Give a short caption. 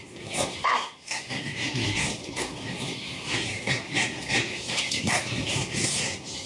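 Dogs playing rough together, with barks and yips among many quick clicks and scuffles.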